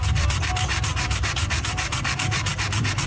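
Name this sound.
sandpaper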